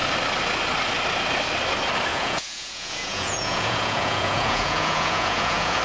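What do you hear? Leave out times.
1992 Mack MR garbage truck's diesel engine running steadily as the truck drives and manoeuvres.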